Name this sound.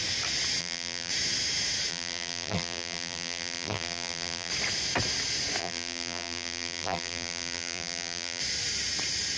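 hoe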